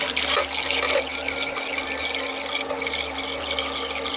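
Cold water running from a kitchen tap into a pot of sushi rice being washed, with two light knocks about half a second and a second in.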